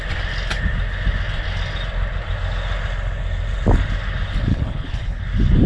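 Backhoe engine idling, a steady low rumble, with a single knock about three and a half seconds in and louder knocking and scraping near the end.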